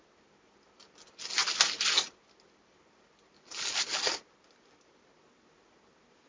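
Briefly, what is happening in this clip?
Small clear plastic accessory bags crinkling as they are handled, in three short bursts.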